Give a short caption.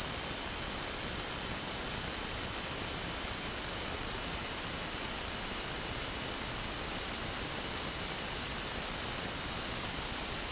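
Steady high-pitched electrical whine over a constant hiss. The whine holds one tone with a fainter, higher one above it, and creeps very slightly up in pitch.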